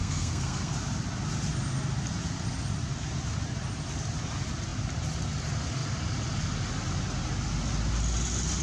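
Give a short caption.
Steady low rumbling background noise.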